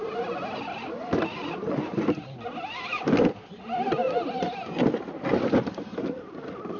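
Electric motor and gear whine of a scale RC rock crawler, rising and falling in pitch with the throttle as it climbs rock, with a few sharp knocks as the truck strikes the rock.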